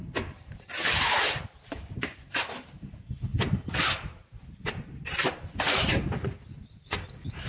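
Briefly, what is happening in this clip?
Steel mason's trowel scraping and scooping cement mortar in a metal pan and slapping it onto a brick wall: a string of separate scrapes and slaps at an uneven pace, a few of them longer.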